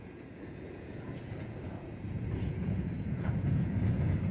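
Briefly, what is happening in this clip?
Wheels of a BNSF double-stack intermodal freight train's container cars rolling past on the rails in a steady low rumble.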